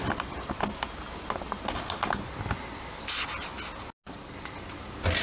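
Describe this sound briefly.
Scattered light clicks, taps and small rattles of objects being handled.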